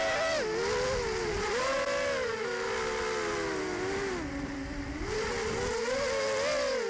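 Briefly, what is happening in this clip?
Racing quadcopter's DYS 1806 2300KV brushless motors spinning 5030 props on a 3S battery, heard through the onboard camera. It is a loud whine of several tones that rises and falls in pitch as the throttle changes.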